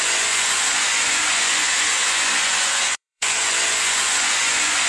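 Electric hammer drill running steadily as it drills into a tiled wall, making holes for the wall plugs that take a wall-hung toilet's mounting bolts. It breaks off for a split second about three seconds in.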